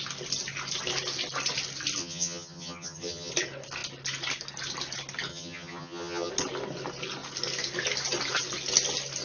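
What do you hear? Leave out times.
Tap water running into a ceramic washbasin, the stream splashing unevenly over hands rubbing and rinsing beneath it.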